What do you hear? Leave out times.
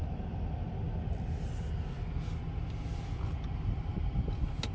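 Steady low rumble inside a Rolls-Royce Wraith Black Badge's cabin.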